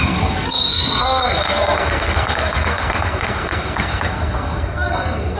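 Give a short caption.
Basketball game in a gym: a ball bouncing on the hardwood court amid indistinct shouting from players and spectators.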